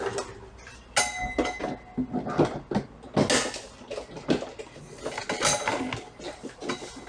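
Power adapter plug and cable being handled and plugged into the soundbar: a series of sharp clicks and knocks. A clink about half a second in rings briefly, and the loudest knocks come midway and again about two seconds later.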